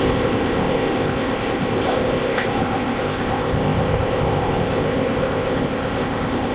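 AWEA CNC horizontal boring mill running during an automatic tool change: a steady mechanical hum with several fixed tones, no distinct clunks.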